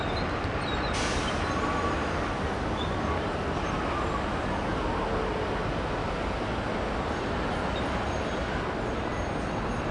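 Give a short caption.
Steady traffic noise from a congested intersection of cars and buses.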